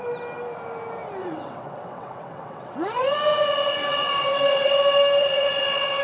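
Electric ducted-fan jet of a Freewing Su-35 RC model whining overhead. The pitch sinks and fades as the throttle comes back in the first two seconds, then about three seconds in it climbs sharply and holds a steady, louder whine as power comes back on.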